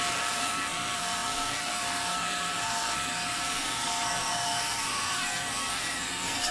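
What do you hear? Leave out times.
Philips Norelco Multigroom 7000 electric trimmer running with a steady electric buzz as it trims chest hair.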